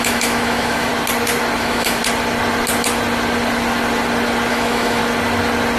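Steady hum of a running Indosky Sky S7 projector's cooling fan, with four pairs of light, sharp clicks about a second apart in the first half.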